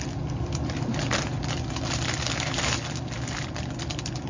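A plastic popcorn bag crinkling as it is handled and reached into, busiest for the first three seconds and then easing off. A steady low hum runs underneath.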